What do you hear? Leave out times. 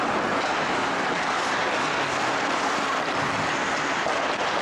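Loud, steady noise of an indoor ice rink during a hockey drill: skates and sticks on the ice with voices mixed in.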